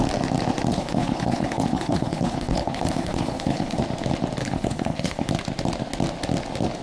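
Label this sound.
tapping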